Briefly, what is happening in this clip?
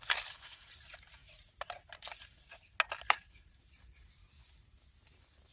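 Irregular plastic clicks, taps and crackles from AA batteries being pressed into a plastic RC transmitter's battery compartment and the cover handled, with grass rustling against the hands. A brief low rumble comes late on.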